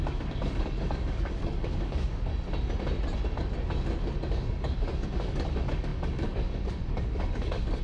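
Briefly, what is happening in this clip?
Freight train cars (covered hoppers.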